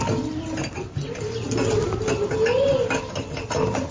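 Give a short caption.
Irregular light clicks, taps and scratches of a caged francolin stepping and pecking on the wire-mesh floor and bars of its metal cage.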